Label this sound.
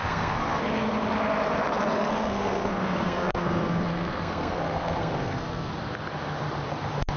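traffic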